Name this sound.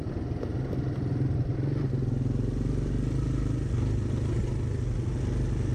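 engine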